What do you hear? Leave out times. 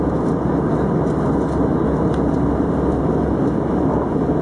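Steady cabin noise of an Airbus A319 in descent: the even rumble of engines and airflow heard from a window seat.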